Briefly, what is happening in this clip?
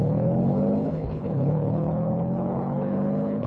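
2016 Subaru WRX STI's turbocharged 2.5-litre flat-four running through a COBB titanium cat-back exhaust and 3-inch downpipe.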